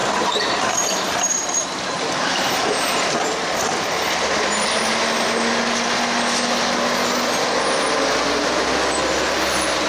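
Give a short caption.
Metrolink trams and a bus moving through a city street.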